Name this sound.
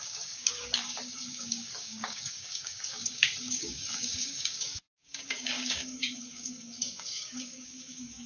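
deep frying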